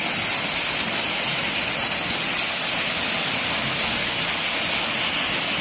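A small waterfall spilling from a rock overhang onto rocks and a shallow pool, making a steady, even rush of falling water.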